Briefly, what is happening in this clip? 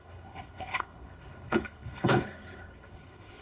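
Objects being handled and set down on a tabletop: a few short knocks.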